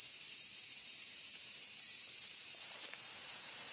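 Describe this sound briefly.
A steady, high-pitched chorus of summer insects, the loudest sound throughout.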